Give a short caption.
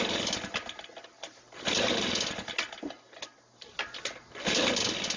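Shindaiwa EB803 engine blower being pull-started over and over.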